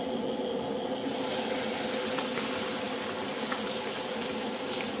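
A batter-coated whole chicken frying in hot oil in a wok. A duller steady hiss gives way about a second in to a bright, steady sizzle that holds.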